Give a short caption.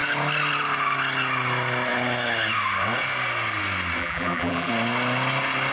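Classic Lada sedan's four-cylinder engine revving up and down again and again while the tyres squeal as the car slides.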